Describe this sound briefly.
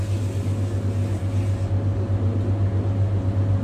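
Steady low mechanical hum, like a kitchen extractor fan or appliance, over a pan of chicken simmering in sauce on the stove.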